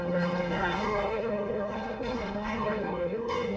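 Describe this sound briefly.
Festive full peal (distesa) of the five largest bronze bells of a nine-bell ring in F, swung electrically so that they strike in overlapping, irregular rounds, the largest only half-swinging, a ringing that calls the faithful to Sunday Mass.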